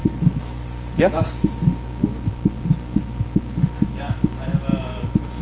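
A man's single rising "yeah?" about a second in, then faint, distant speech from a questioner off the microphone. Under it runs a continual train of low, soft thumps, about three a second.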